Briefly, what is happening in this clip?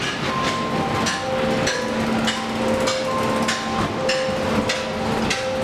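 Haunted-house ride car rattling along its track: a steady stream of irregular knocks and clatter, with long held tones at shifting pitches over it.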